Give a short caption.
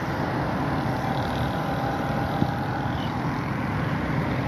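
Road traffic.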